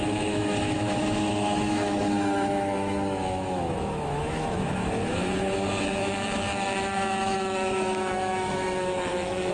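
Outboard race boats running at speed, a steady engine whine that dips in pitch about three and a half seconds in and climbs back up.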